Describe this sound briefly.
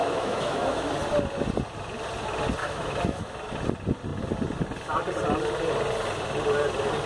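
Busy market background: indistinct overlapping voices over a steady low hum.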